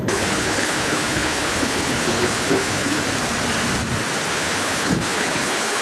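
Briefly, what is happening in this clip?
Heavy rain pouring onto paved ground, a steady dense hiss with no let-up.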